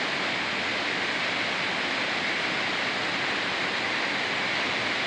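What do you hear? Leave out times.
Waterfall pouring over rocks into river rapids: a steady, even rush of white water.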